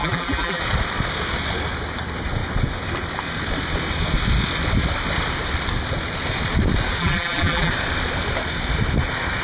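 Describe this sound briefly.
Wind gusting across the microphone in irregular low rumbles, over a steady wash of seawater.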